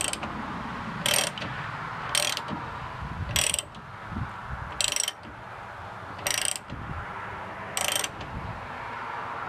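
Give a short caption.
Ratcheting combination wrench clicking on each back-swing as a nut is turned.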